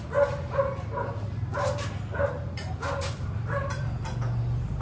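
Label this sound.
dog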